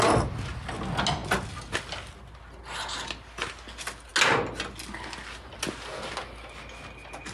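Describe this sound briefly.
Rusty steel side cargo door of a 1958 VW Type 2 bus grating and scraping on its loosened hinges as it is pulled open and worked off the body.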